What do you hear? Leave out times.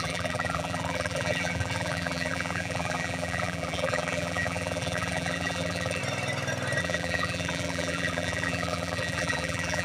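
Small petrol engine of a homemade walk-behind mini tractor running steadily under load as the machine tills a furrow through soil.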